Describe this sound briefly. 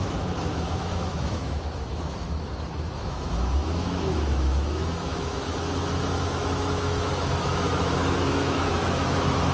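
Diesel engines of heavily loaded trucks running steadily in a low drone.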